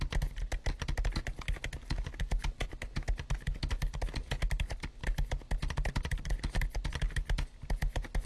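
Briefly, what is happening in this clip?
Continuous typing on a GAS67 Whisper mechanical keyboard with Gazzew Bobagum silent switches and o-ringed PBT keycaps, dampened inside with cork, foam and an IXPE sheet.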